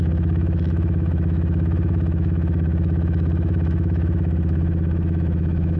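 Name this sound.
ATV engine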